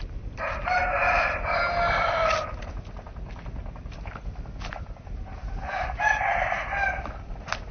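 A rooster crowing twice, each crow about two seconds long, a few seconds apart.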